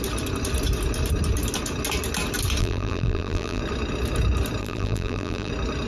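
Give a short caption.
Hampton Bay Genoa ceiling fan running.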